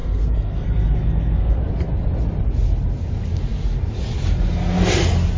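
Steady rumble of a Mahindra Xylo SUV driving along the road, engine and road noise, with a rushing swell about four and a half seconds in.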